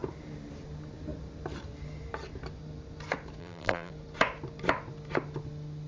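Chef's knife chopping raw potato into small cubes on a wooden cutting board: sharp knocks of the blade on the board, sparse at first, then about two a second in the second half. A steady low hum runs underneath.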